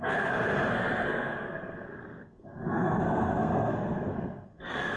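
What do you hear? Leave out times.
A man breathing slowly and deeply.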